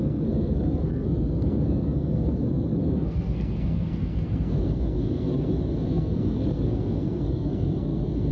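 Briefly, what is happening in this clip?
Steady cabin noise of a jet airliner in flight, engines and rushing air heard from a window seat.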